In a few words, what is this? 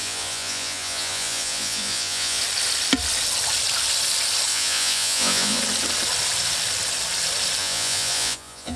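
deep frying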